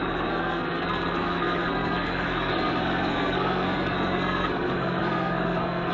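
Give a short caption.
CFMOTO 650MT motorcycle's parallel-twin engine running under way, its pitch shifting up and down a few times with the throttle. Heavy wind rush is heard over the bike-mounted camera.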